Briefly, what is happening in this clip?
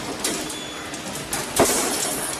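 Steel roller chain rattling and clinking as it is fed link by link over the sprockets and along the track of a Z-type bucket elevator, with scattered metallic knocks.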